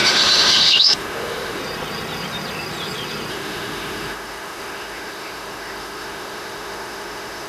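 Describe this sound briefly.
Birdsong.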